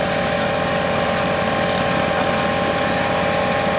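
Portable fire pump's engine idling steadily on its platform, ready for the start of a fire-sport attack.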